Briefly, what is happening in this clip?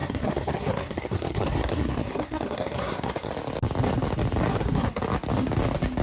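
A long string of firecrackers going off: a dense, unbroken crackle of small rapid bangs.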